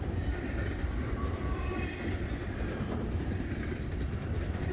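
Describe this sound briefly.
Doublestack intermodal well cars rolling past close by: a steady rumble and clatter of steel wheels on rail, with short high-pitched wheel squeals that come and go.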